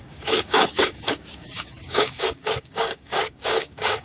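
Pocket chainsaw, a toothed chain pulled back and forth by its two handles, rasping through a thin branch in even strokes, about three a second.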